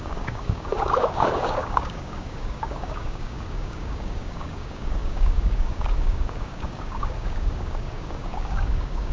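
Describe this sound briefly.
Small waves lapping and sloshing against the rocks at the lake's edge, with a faint low wind rumble on the microphone at times.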